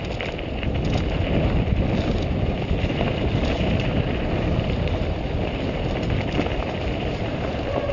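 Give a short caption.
Mountain bike descending a dirt singletrack, heard from the rider's own camera.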